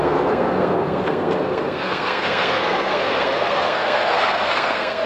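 Steady rushing noise of storm wind, with no distinct events.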